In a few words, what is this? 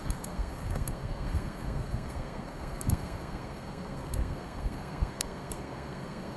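computer mouse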